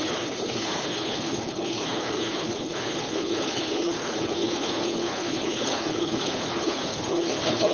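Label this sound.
puck shooting machine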